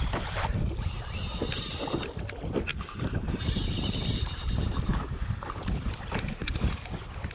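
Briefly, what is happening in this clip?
Wind buffeting the microphone over the rush and slap of choppy sea water splashing against a kayak's hull as it moves through the swell.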